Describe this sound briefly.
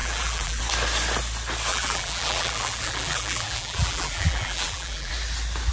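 Footsteps through grass, with a low steady rumble of wind on the microphone and scattered small clicks.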